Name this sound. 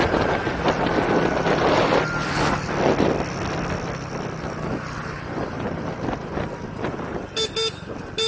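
motorcycle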